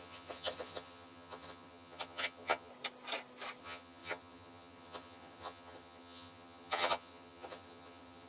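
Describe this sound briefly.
Scattered metallic clicks and clinks of a small four-jaw independent chuck being fitted to the spindle of a Harrison 140 lathe and its jaws tightened with a T-handle chuck key.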